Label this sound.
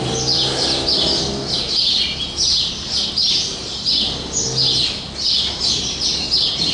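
chirping animal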